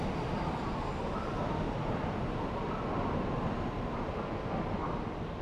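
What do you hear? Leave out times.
N700-series Shinkansen train running along the platform: a steady rumble of wheels on rail with a faint high tone.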